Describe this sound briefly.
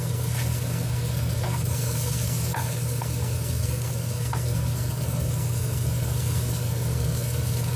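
Butter and egg-soaked bread sizzling in a nonstick frying pan.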